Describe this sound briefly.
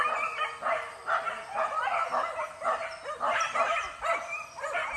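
A pack of boar-hunting dogs yelping and baying together, several voices overlapping almost without a break.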